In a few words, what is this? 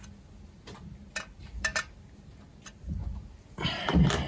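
filter wheel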